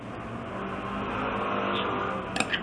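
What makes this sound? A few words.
cutlery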